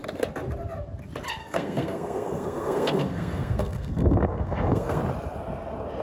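Skateboard rolling on a mini ramp and concrete: a steady wheel rumble with several sharp clacks of the board.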